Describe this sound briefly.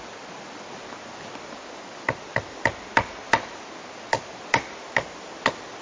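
Axe chopping firewood into kindling on a log.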